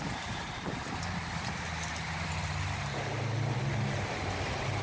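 A motor vehicle engine running with a low, pitched hum that comes in about one and a half seconds in and grows louder toward the middle.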